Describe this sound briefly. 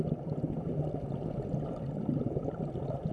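Steady, muffled rush of river current heard underwater through a submerged camera, with a few faint clicks scattered through it.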